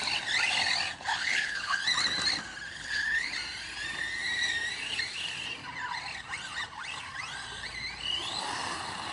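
Two large-scale electric RC off-road trucks running hard on dirt, their motors and drivetrains whining high, the pitch rising and falling as they accelerate and ease off.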